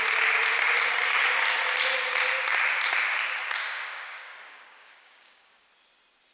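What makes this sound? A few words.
applause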